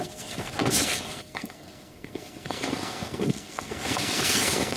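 Plastic wheel-arch liner being worked into a car's front wheel arch: scattered sharp knocks and clicks, a rustling scrape in the middle, and a quick run of knocks in the last second.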